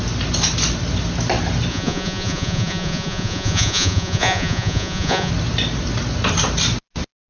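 Scattered light clinks and taps of kitchen utensils against dishes, about a dozen spread through, over a steady low hum. The sound cuts out completely for a moment near the end.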